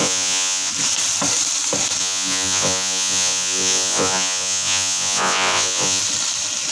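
Eggplant and green chilli pieces sizzling in butter in a pan while a spatula stirs them. Short scrapes and clicks of the spatula against the pan sound over the steady sizzle, with a louder burst of scraping about two-thirds of the way through.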